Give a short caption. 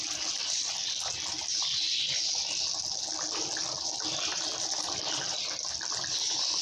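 Wooden spatula stirring a thick tamarind-based garlic gravy (poondu kuzhambu) as it boils in a wide pan. The liquid sloshes and bubbles, swelling and fading unevenly with the strokes, while the gravy reduces until the oil separates.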